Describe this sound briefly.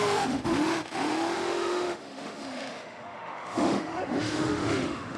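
Race-built mega mud truck engine revving hard at full throttle, its pitch swinging up and down several times over a loud exhaust rush.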